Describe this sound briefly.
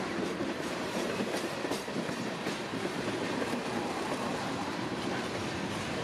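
Freight cars rolling past close by: the steady rumble of steel wheels on rail with a constant run of clicks as the wheels cross rail joints, continuing unbroken as tank cars, boxcars and loaded flatcars go by.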